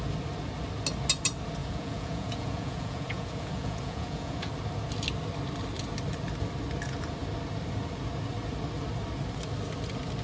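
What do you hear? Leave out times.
Wooden chopsticks clicking and scraping against a nonstick pan as instant noodles are stirred.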